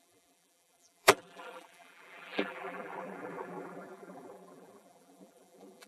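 Single rifle shot: a sharp, loud crack about a second in. A duller crack follows just over a second later, and a long rumbling echo rolls off the mountainside and fades over a few seconds. A few small clicks come near the end.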